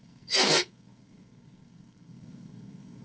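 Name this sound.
sniff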